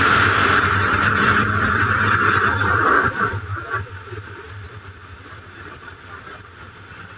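Motorcycle riding at speed, heard from a helmet camera: a steady engine hum under loud wind rush. About three seconds in, the wind noise falls away sharply, leaving a quieter engine hum.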